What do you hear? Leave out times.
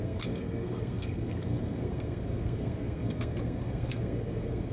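Hand tube bender working a length of copper refrigerant line.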